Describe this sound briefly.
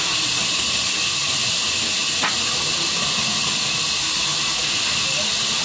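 Vertical band saw ripping lengthwise through a thick timber plank: a steady, even hiss of the blade cutting wood, unchanging in level, with a few faint ticks.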